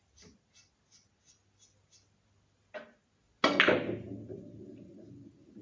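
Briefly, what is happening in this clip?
A three-cushion billiard shot.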